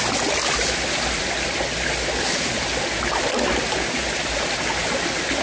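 Shallow mountain stream running over stones, with hands splashing in the water as someone washes their face. One brief sharp sound about three and a half seconds in.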